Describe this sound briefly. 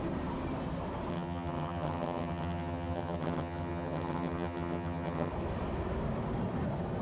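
Passenger train, the 12276 Prayagraj Hamsafar Express, running past on the adjacent track: a loud, steady rush of coaches and wheels clattering over the rail joints.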